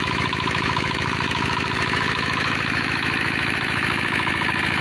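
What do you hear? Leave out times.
Single-cylinder diesel stationary engine running steadily, belt-driving an Oshima plunger pump for a power sprayer, with a steady whine over the engine's rapid firing beat.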